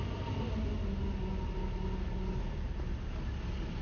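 A jeep running on the move, its engine and the ride making a steady low rumble, with the engine note shifting slightly in pitch.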